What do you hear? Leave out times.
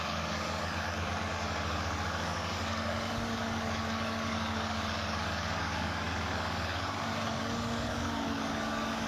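Belarus tractor's diesel engine running hard under load while pulling a trailer heaped with sugarcane out of soft ground. The engine sound is steady.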